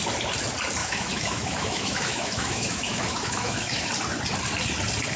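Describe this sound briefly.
Heavy thunderstorm downpour: a steady rush of rain on a flooded concrete patio and a swimming pool, with water pouring off the roof edge. Sharp drip and splash taps come all through it.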